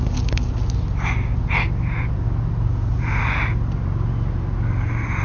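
A tortoise hissing in a few short breathy puffs, the loudest about two-thirds of the way in, as it pulls its head and legs into its shell on being picked up. A low steady rumble runs underneath.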